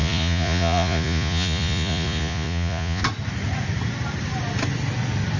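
A few sharp knocks of a butcher's cleaver striking a wooden chopping block, over a steady low engine rumble and people talking.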